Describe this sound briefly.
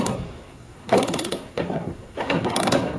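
Ratchet wrench clicking in quick, irregular runs as nuts are tightened onto bolts through slotted steel angle hangers.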